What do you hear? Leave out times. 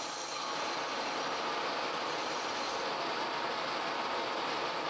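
Pacemaker lathe turning a titanium brake bell with a carbide insert: a steady hiss of the light cut over the lathe's high-pitched whine.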